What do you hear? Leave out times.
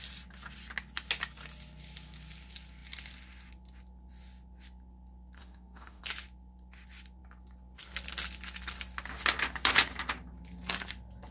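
Vinyl decal and transfer paper handled by hand: scattered rubbing and peeling noises as the transfer paper is laid on and smoothed down.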